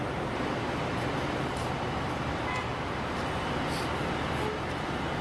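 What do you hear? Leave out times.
Detroit Diesel 6V92TA two-stroke diesel engine of a Novabus Classic city bus running steadily as the bus drives up and past.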